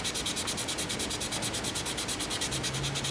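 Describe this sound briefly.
Small piece of fine sandpaper rubbed by hand in fast, even back-and-forth strokes over the painted resin surface of a statue, sanding a paint smudge smooth before repainting.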